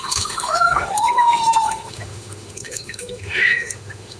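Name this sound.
liquid dripping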